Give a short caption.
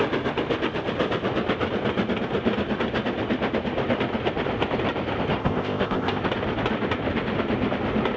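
Steam locomotive hauling a train of coaches, working hard with a fast, regular chuffing exhaust beat.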